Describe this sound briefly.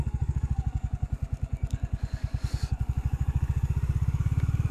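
Royal Enfield Classic 350's single-cylinder engine running with an even, rapid thumping exhaust beat while riding.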